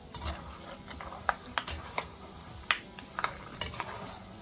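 Peanuts deep-frying in hot oil in a kadai: a faint sizzle with scattered sharp crackles and clicks as they are stirred with a wire spider skimmer.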